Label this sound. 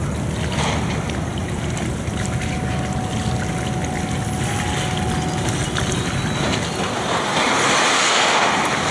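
crane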